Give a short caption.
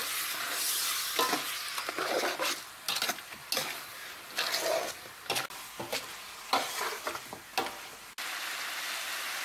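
Beef leg pieces sizzling in chili paste in a large metal pot while a metal ladle stirs them, with repeated sharp scrapes and clinks of the ladle against the pot.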